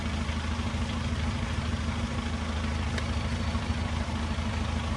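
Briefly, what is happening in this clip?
An engine idling steadily, a constant low hum that does not change speed.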